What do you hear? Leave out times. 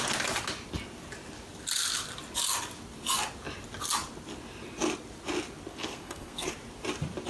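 Flaming Hot Funyuns being eaten: a chip bag rustles.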